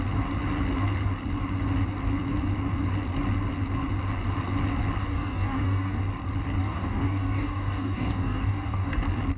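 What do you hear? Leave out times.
Steady rush of wind and tyre noise on a camera riding along on a road bike at racing speed, dipping briefly a few times.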